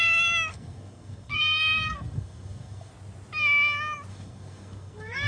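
Domestic cat meowing four times, each call about half a second to a second long and roughly a second and a half apart; the last meow rises in pitch.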